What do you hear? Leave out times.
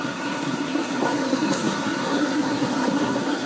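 Butyl rubber sheet extrusion line with rollers running: a steady, unbroken machine hum with a steady low tone.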